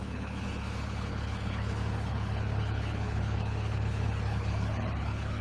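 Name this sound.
skid steer engine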